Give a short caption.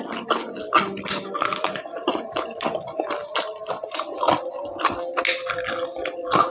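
Close-miked chewing of crispy fried catfish: a steady run of short, dry crunches and crackles as the batter-coated fish is bitten and chewed.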